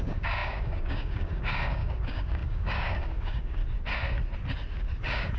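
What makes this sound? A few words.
breathing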